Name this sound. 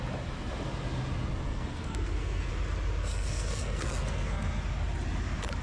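outboard engine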